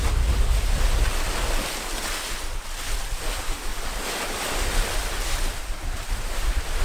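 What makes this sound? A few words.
bow wave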